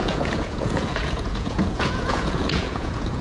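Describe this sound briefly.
Skateboards rolling over paving stones.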